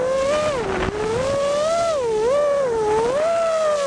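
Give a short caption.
A small, high-revving motor whining continuously.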